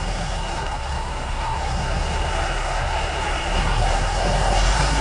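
Car engine fitted with a stack of five heavy flywheels, running at low revs and heard from inside the cabin as a steady low drone. The drone grows slightly louder, and a faint whine rises in pitch near the end.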